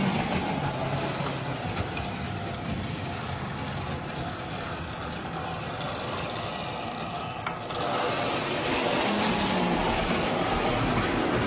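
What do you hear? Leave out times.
Tinplate toy trains running on three-rail track: a prewar Lionel Standard Gauge 9U electric locomotive with its freight cars and a postwar Lionel Texas Special diesel.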